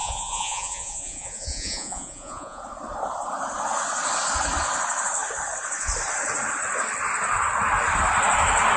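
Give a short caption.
Steady high-pitched chorus of crickets.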